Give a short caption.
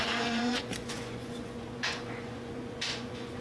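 A pad rubbed back and forth by hand over the wooden box in repeated strokes.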